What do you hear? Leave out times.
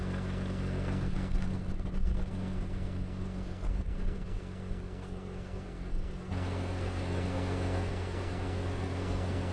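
Honda Crosstour's engine idling steadily while the car is backed slowly into the carport, a low even hum that holds one pitch throughout.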